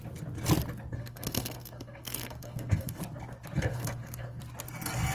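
Scattered light clicks and knocks, irregularly spaced, close to the brass movement of an Ansonia pendulum clock. A low hum rises near the end.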